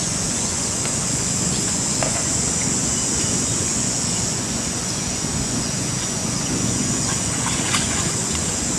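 Water buffalo grazing: occasional faint tearing and chewing of grass over a low steady rumble and a steady high hiss.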